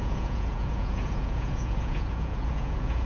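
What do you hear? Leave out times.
Short bus cruising at highway speed, heard from inside the cabin: a steady low drone of engine and road noise with a faint whine and a few light rattles.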